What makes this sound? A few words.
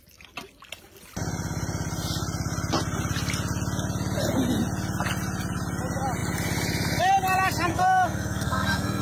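engine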